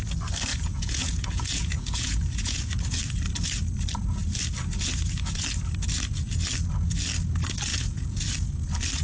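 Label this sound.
digging tool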